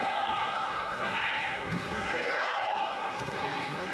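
Footballers' voices shouting across the pitch, with a couple of dull thuds of the ball being kicked.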